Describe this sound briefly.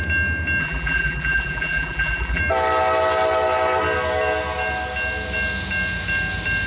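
Air horn of an EMD SD40-2 diesel locomotive sounding four blasts, long, long, short, long: the grade-crossing warning signal. Under it runs the low rumble of the locomotive's diesel engine. After the last blast the locomotives pass close by, and their wheels clatter over the rail.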